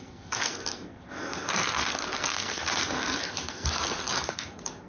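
Clear plastic wrapping crinkling as it is handled. There is a short burst about half a second in, then about three seconds of continuous crinkling.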